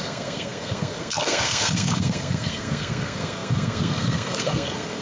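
A short splash on the river surface about a second in, over a faint steady background with faint bird chirps.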